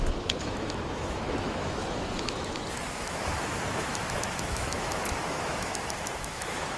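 Ocean surf washing steadily on the beach, with wind on the microphone and a scatter of faint high ticks in the second half.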